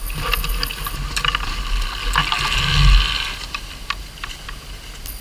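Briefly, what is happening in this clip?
Footsteps and scuffing in deep snow with scattered clicks and knocks as a snow bike is handled and pushed by hand.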